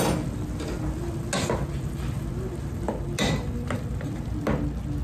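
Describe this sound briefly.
Ground meat sizzling as it browns in a large pot while a wooden spatula stirs and scrapes it, with several sharp knocks of the spatula against the pot.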